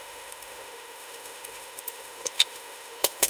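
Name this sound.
clicks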